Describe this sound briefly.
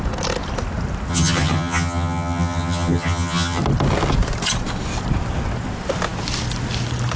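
Knocks and clicks of gear being handled in a fishing boat.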